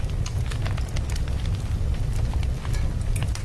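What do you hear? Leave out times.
Charcoal fire crackling under a steel kettle, with sharp pops at irregular moments over a steady low rumble.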